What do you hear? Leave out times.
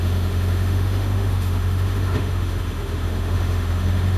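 Excavator's diesel engine running with a steady low drone.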